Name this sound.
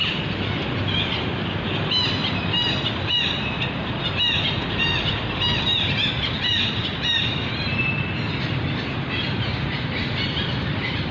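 bird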